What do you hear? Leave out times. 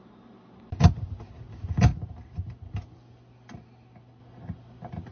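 Clicks, knocks and rattles of hands and tools working the wires in a metal electrical junction box, over a faint low hum.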